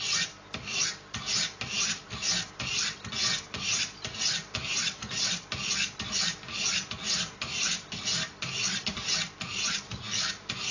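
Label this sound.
knife sharpener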